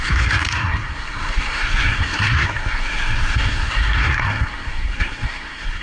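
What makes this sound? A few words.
river water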